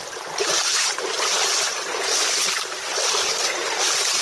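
Fast river water rushing, a steady hiss that swells and fades roughly once a second.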